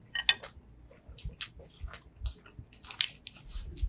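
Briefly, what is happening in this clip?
Close-miked eating: chewing and crunching.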